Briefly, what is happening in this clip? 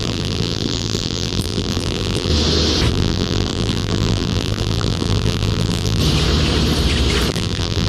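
Insect chorus.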